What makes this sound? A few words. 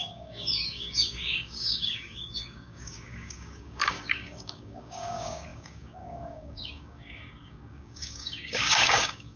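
bird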